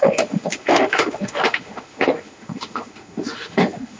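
Irregular knocks, scrapes and shuffling of students getting up from chairs and handling textbooks as they move about a classroom.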